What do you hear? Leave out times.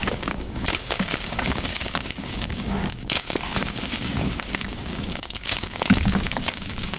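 Glitter-coated gym chalk cubes crushed and crumbled by hand: a dense, continuous crackling crunch of chalk breaking apart, with a few heavier crunches as whole cubes give way.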